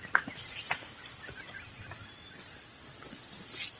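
Steady high-pitched chorus of insects, with a few short clicks and rustles from the net being handled; one sharp click comes about a third of a second in.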